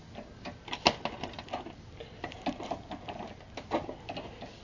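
Spanner working the nut of a sway bar end link: a string of irregular metallic clicks and taps, the sharpest about a second in.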